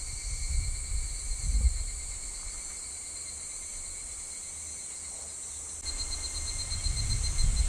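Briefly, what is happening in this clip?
A steady high-pitched insect chorus.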